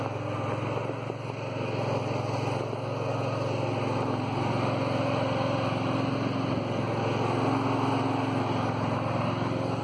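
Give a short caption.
Air-cooled V-twin petrol engine of a garden tractor running steadily under load while the tractor works the ground with its rear rotary tiller.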